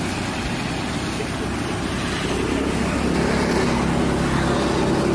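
A steady engine hum, like a motor vehicle running, growing a little louder about three seconds in.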